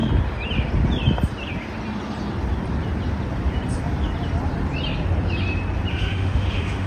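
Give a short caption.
Small birds chirping in short, quick calls, in bunches, over a steady low rumble of outdoor background noise.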